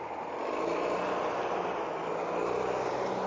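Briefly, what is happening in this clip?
1971 Caterpillar 950 wheel loader's diesel engine working under load, its pitch rising and falling as the machine digs into a gravel pile and raises a loaded bucket.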